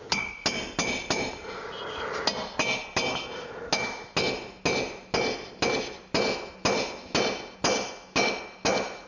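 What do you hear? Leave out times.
A ball-pein hammer strikes a valve-guide drift, tapping a new valve guide into a hot aluminium BSA A65 cylinder head.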